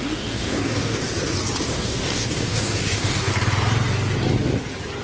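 Street traffic: a motor vehicle's engine running close by, a low hum that grows louder and then drops away suddenly about four and a half seconds in.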